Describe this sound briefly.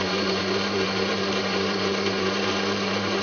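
Electric countertop blender motor running as it purées watermelon chunks with water into a smooth liquid.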